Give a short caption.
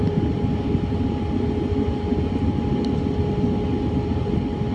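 Airbus A320 cabin noise at a window seat over the wing: a steady rush of air and engine drone.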